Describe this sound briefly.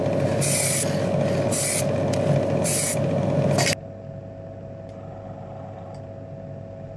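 Airbrush spraying paint: a long hiss of air and paint.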